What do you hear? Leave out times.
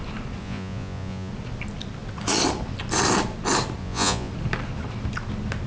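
A person eating ramen: a few soft sips and chewing sounds.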